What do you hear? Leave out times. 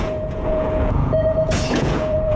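Mountain bike rolling on dirt.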